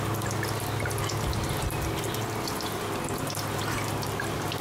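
Water from a small hippo-shaped solar fountain spouting in thin jets and splashing back onto pebbles: faint, scattered drips and splashes over a steady low hum.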